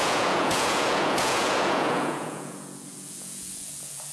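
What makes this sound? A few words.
tire air leak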